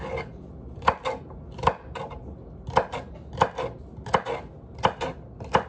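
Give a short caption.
Kitchen knife chopping celery on a wooden cutting board.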